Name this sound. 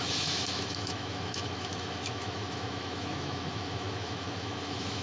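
room tone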